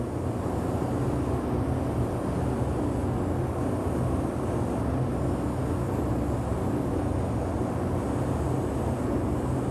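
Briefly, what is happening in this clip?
Steady low rush and hum of a paint spray booth's ventilation fan running, even and unbroken.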